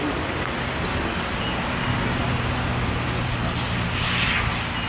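Steady outdoor background noise with a low hum, a single sharp click under a second in, and a brief hissy swell near the end.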